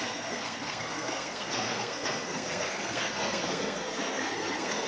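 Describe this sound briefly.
Automatic wall plastering machine running steadily as its carriage climbs the rack mast, its motor and trowel plate spreading mortar onto a brick wall: a loud, continuous mechanical noise.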